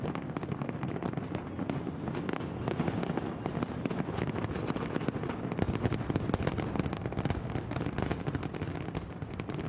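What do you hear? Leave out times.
Fireworks display.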